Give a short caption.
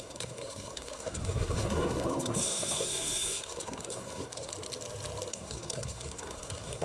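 Scuba diver breathing through a regulator underwater.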